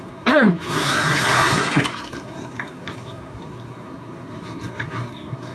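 Kitchen tap turned on with a short squeak that falls in pitch, water running into the sink for about a second and a half, then shut off.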